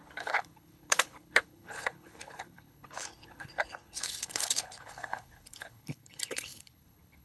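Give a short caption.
Plastic toy construction vehicles scraped and pushed over loose gravel and dry dirt, giving irregular crunches, scrapes and small clicks of stones.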